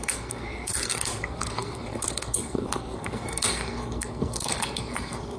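Serval chewing raw quail from a hand: irregular sharp crunches and clicks of its teeth working the meat, in short clusters, the loudest a little under three and a half seconds in.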